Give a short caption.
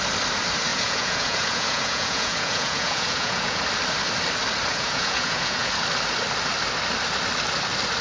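Small waterfall splashing down rocks into a shallow stream: a steady rush of running water.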